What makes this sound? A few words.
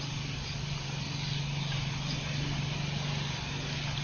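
rooster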